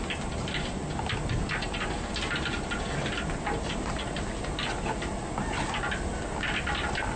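Woks heating on a gas stove, with used frying oil in one and vegetable soup water coming up to the boil in the other, giving off a steady run of light, irregular crackles and ticks over a low hiss.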